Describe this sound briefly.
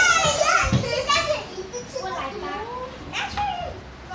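Young children talking and calling out over one another, high voices overlapping, with a few low thumps among them.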